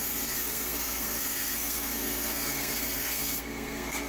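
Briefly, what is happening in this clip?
Compressed air from a blow gun hissing steadily onto the aluminum quench plates that clamp a MagnaCut knife blade, cooling the plates during the plate quench.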